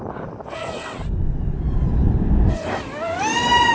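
Deep rumble of tyres on a wet road surface as a vehicle sets off, then a high electric motor whine rising steadily in pitch, with several overtones, over the last second as it accelerates.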